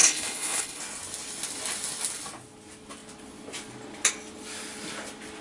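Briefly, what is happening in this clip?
Electric arc welding on steel.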